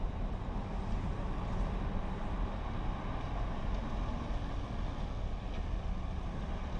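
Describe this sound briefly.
A heavy full-trailer truck with a 13-litre diesel engine drives off at low speed, its engine giving a steady low rumble that slowly eases as it pulls away.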